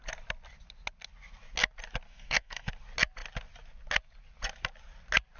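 Crosman 1322 .22 multi-pump pneumatic pistol being pumped by its forearm pump lever, a sharp clack with each stroke, about one stroke a second. The pistol is being charged to ten pumps, its highest power setting in this test.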